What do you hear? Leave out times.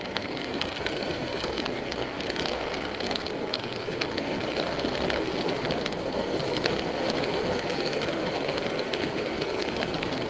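Motorcycle riding at speed: steady wind and road noise over the running engine of a Buell 1125R V-twin, heard from a camera mounted on the bike.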